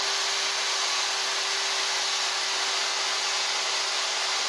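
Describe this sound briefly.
Electric chainsaw running steadily while cutting small feather hash marks into a wooden owl carving.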